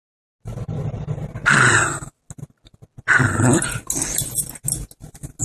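Australian cattle dog grumbling and growling, with two louder calls a little over a second apart, each about half a second long.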